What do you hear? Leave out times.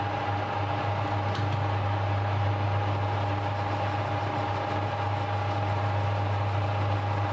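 Harrison L5 lathe running at a steady speed, its motor and gearing giving an even hum with a steady whine above it, while it turns a bar down to 13.95 mm on a finishing pass.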